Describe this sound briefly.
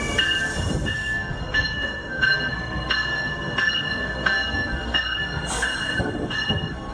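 NJ Transit River Line diesel light rail train, a Stadler GTW railcar, pulling into the station over a low rumble of engine and wheels.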